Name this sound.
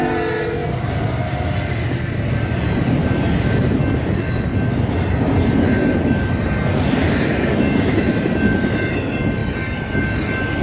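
freight train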